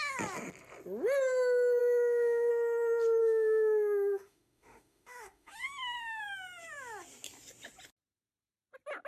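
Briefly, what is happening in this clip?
A puppy howling: two long howls that sink slowly in pitch, with shorter calls between them that slide steeply downward.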